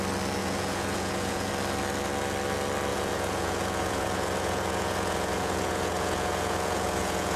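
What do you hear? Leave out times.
Paramotor engine and propeller running steadily in flight, a loud drone.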